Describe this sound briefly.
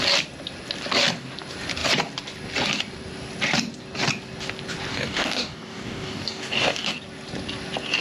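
Fillet knife strokes slicing along the inside of an alligator gar's tough scaled hide, separating skin and flesh.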